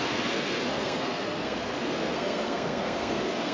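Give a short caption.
Plaza water fountain splashing.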